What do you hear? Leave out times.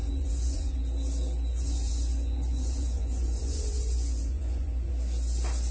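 Paint roller being worked over a painted surface: a hissing rasp that swells and fades with each stroke, stroke after stroke.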